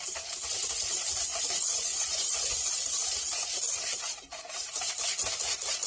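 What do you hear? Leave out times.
Wire balloon whisk beating eggs and sugar in a stainless steel bowl until the sugar dissolves: a fast, steady metallic rattling and scraping.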